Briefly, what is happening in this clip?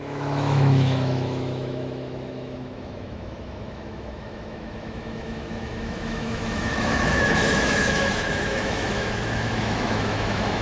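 A container freight train passing close by and running away.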